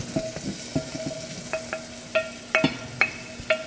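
Apple chunks being scraped with a spoon off a ceramic plate into a stainless steel saucepan of hot butter: a string of light clinks and taps, each ringing briefly, over a faint sizzle.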